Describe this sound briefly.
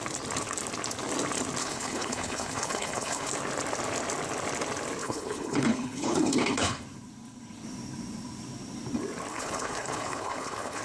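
Chopped tomatoes boiling hard in vinegar in a saucepan, a steady bubbling.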